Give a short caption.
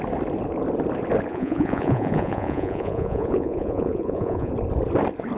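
Steady underwater rush of water and boat noise picked up by a camera held below the surface, with scattered short clicks.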